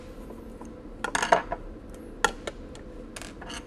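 A steel hand tool clinks and scrapes against the metal handle fitting on the side of a 1917 Monroe Model F calculator's steel case as the handle is worked loose. There is a quick cluster of clinks about one and a half seconds in, then a few single clinks.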